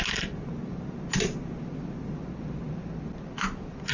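Computer keyboard typing: a quick run of keystrokes at the start, then two single clicks, one about one and a half seconds in and one near the end.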